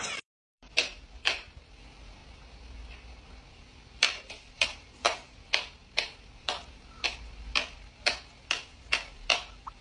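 A clock ticking, about two ticks a second with alternating stronger and weaker ticks.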